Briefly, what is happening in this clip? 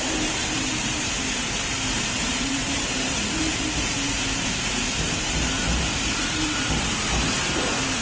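Truck brake roller tester running, its electric gear motors driving the grit-coated rollers and roller chains.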